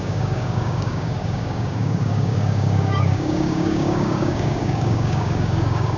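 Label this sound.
vehicle engine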